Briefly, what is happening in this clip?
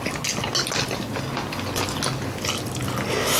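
Forks clicking and scraping on plates as several people eat.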